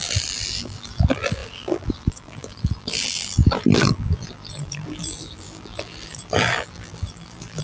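A man's heavy, laboured breathing as he walks in pain: long hissing exhales about every three seconds, with a short low groan about three and a half seconds in. Light footstep knocks in between.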